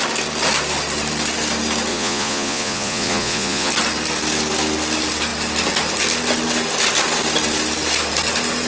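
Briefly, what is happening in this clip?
Sanitaire upright vacuum cleaner: a couple of clicks.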